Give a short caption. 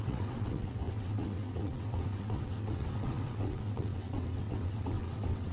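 A red coloured pencil scratching on paper in continuous back-and-forth shading strokes, over a steady low hum.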